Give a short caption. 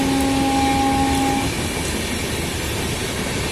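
An electric-hauled Humsafar Express passenger train running past at close range, with the steady noise of its wheels on the track.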